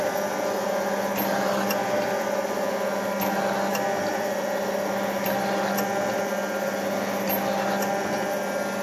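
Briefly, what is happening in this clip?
Slotting machine running, its ram stroking a cutting tool through a steel gear's bore to shape internal splines: a steady machine hum with faint regular ticks.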